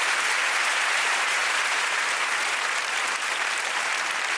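Large audience applauding steadily, easing off slightly toward the end.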